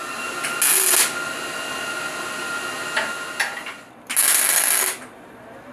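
MIG welder laying two tack welds on thin 16–18 gauge sheet-steel strips: a short burst of arc noise about half a second in, and a longer one of nearly a second near the end.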